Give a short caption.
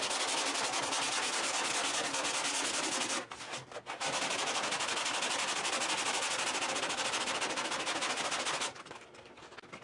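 Hand block sanding of body filler on a car fender with 100-grit sandpaper.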